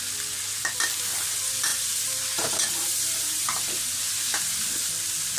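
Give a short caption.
Minced pork and fried tofu sizzling in hot oil in a steel wok, with a steady hiss. A metal spatula clinks and scrapes sharply against the pan several times at irregular moments as it is stir-fried.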